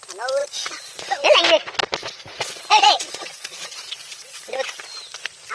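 Children's short, high-pitched exclamations: four or five brief calls a second or so apart, with faint clicks and rustling between them.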